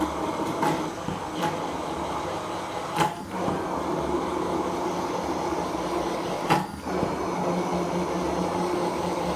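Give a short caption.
Hand-held immersion blender running in a tall plastic beaker, puréeing roasted pumpkin with coconut milk and water. A steady motor whine, with brief dips several times as the blade is worked through the mixture.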